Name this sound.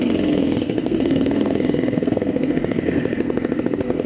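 dirt bike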